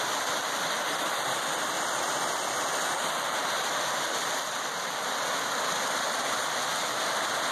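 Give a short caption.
Small woodland waterfall on a creek.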